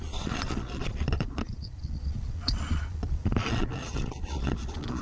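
Fingers handling a plastic wire connector and its wires close up: irregular rustling and scraping with a few sharp little plastic clicks, over a steady low rumble.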